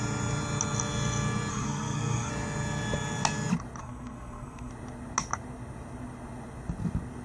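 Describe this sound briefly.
Motor-driven lead-screw carriage running, a steady electric whine made of several tones.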